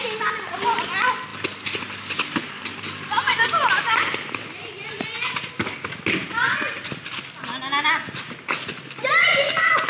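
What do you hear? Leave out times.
Children shouting and calling out to each other during a football game, with occasional knocks of kicks on a light plastic ball.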